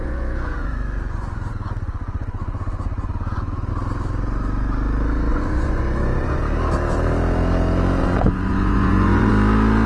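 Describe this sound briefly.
Honda CRF250L's single-cylinder four-stroke engine pulling away along a gravel road.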